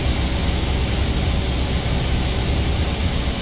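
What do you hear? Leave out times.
Loud, steady drone of a light propeller aircraft's engine and propeller, heard inside the cockpit in flight.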